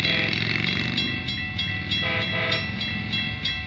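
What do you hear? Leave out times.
Railroad crossing signal bells ringing steadily in a rapid, even beat.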